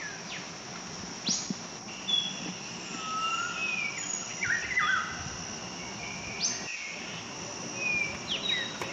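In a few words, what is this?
birds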